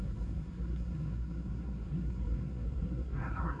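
Cabin noise of a Boeing 737-700 taxiing, heard from a window seat beside the wing: a steady low rumble with a hum from its CFM56-7B engines at idle.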